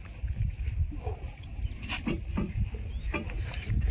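Outdoor ambience: a few short high-pitched chirps about a second apart, with scattered sharp knocks and scrapes and a low rumble on the microphone.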